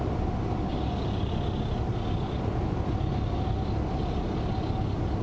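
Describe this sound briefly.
Cabin noise of a Cessna 172 on final approach: the piston engine and propeller give a steady, loud drone.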